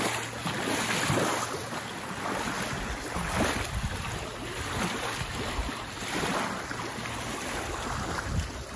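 Small waves lapping and washing up on a gravel lakeshore, in irregular surges, with wind buffeting the microphone.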